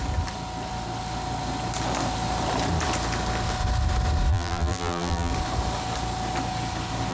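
Pipe-cleaning machine flushing a floor-heating pipe with alternating pulses of compressed air and water to drive out rust water and sludge: a steady hum under an uneven low rumble, with scattered sharp clicks.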